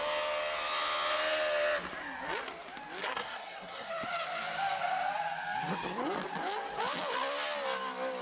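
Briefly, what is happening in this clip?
Ferrari V8 in a Toyota GT86 drift car, revving hard mid-drift with its pitch swinging up and down as the throttle is worked, over the screech of spinning rear tyres.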